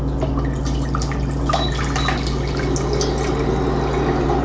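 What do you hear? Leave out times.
Water poured from a plastic measuring cup into a stainless steel saucepan, running and splashing steadily.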